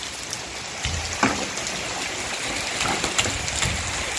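Steady rain falling on a concrete rooftop, with scattered patters and occasional splashes from bare feet on the wet surface.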